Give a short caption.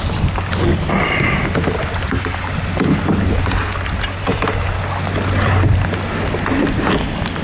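Water splashing and dripping around a kayak, small irregular splashes throughout, over a steady low rumble of wind on the microphone.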